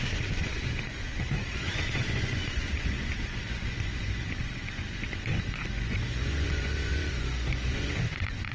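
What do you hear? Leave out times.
Motorcycle engine heard from on board at speed.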